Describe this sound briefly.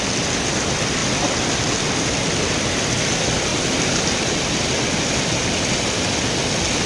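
River water rushing over rocks, a steady, even rush.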